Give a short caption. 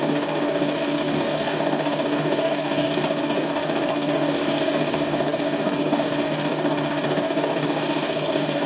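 Super 8 film projector running: a steady mechanical whir with a constant low hum.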